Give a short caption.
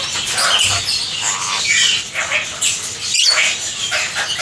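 Two rose-ringed (Indian ringneck) parakeets squabbling: runs of short, sharp, high-pitched calls and chatter that come and go, with quieter gaps between them. The owner calls it their angry mood.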